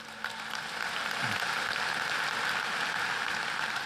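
Audience applauding: scattered claps at first, building to full applause within about a second and holding steady.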